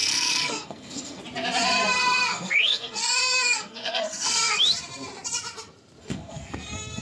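Mother goats and their kids bleating, several overlapping pitched calls one after another as the does and kids call for each other at a reunion. Two short, high, rising squeaks come in between the calls.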